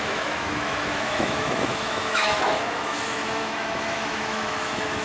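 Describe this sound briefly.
CAT 320D hydraulic excavator's six-cylinder diesel engine and hydraulics working as it digs and swings loads of wet soil.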